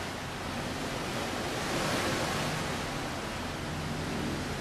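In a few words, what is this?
ambient noise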